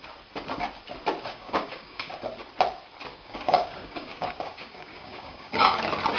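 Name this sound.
dog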